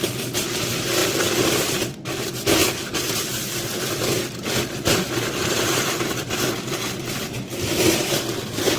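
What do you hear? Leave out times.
Aluminium foil crinkling and crumpling as it is folded and pressed by hand around a stuffed fish, the crackle coming and going as the hands work the foil.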